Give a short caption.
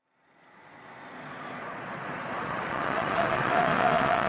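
Billing Boats Nordkap 476 RC model fishing boat under way: a motor whine over water noise that swells up and fades away.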